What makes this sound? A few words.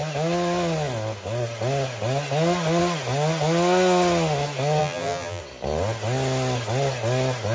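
chainsaw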